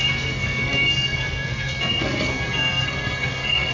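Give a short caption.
Hudson-Bergen Light Rail car standing at the platform with its doors open: a steady low hum, with a high, steady whine of several pitches held over it.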